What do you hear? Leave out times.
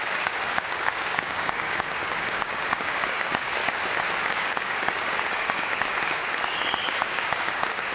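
Audience applauding at the close of a performance.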